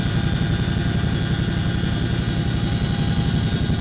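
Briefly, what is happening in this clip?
Boeing CH-47 Chinook tandem-rotor helicopter in flight, heard from inside its cabin: a steady, loud low rumble with a steady high whine over it.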